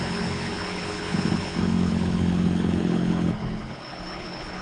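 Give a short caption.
Corded DeWalt jigsaw running and cutting through a plywood sheet, a steady motor buzz with a thin high whine.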